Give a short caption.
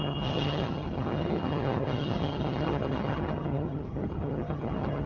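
Steady rush of wind and road noise from a moving vehicle.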